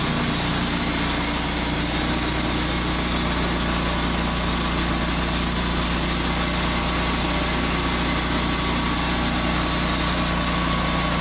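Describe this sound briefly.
Wood-Mizer LT35 bandsaw sawmill running steadily as its sawhead travels along a log.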